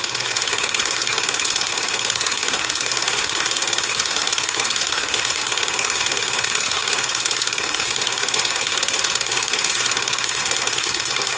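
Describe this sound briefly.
8mm film projector running: a steady motor whir with the film mechanism's clatter, level and unchanging.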